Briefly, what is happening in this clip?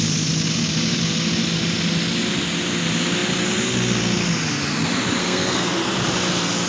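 Case IH super stock pulling tractor's engine at full power under load as it drags the sled, with a high turbo whine over the engine note.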